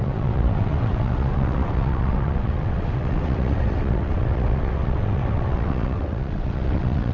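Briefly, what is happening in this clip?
Steady road traffic noise.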